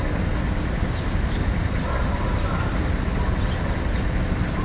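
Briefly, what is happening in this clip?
Car ferry's engines running steadily while it lies at the pier: a low, even rumble with water churning along the hull.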